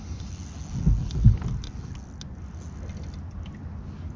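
Spinning reel being cranked as a hooked fish is reeled in, its gears whirring, with a couple of low knocks about a second in.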